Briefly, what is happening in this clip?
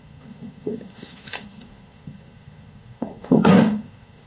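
Slime putty squeezed out of a small plastic bottle-shaped container onto a bead-covered slime, with intermittent squelches, pops and sharp crackles of the plastic.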